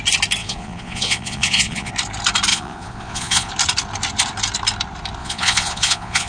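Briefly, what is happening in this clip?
Small plastic toy fish from a children's fishing game clicking and clattering as they are hooked, lifted and dropped into a plastic basket: many quick, irregular clicks in clusters.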